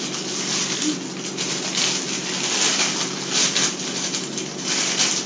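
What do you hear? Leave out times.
Nylon rustling from a tent's stuff sack and fabric as a bundle of tent poles is pulled out and handled: irregular rustles.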